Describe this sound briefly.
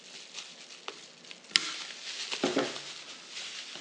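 Plastic bubble-wrap packaging rustling and crinkling as it is pulled off a bicycle fork, with a few sharp clicks and knocks from handling.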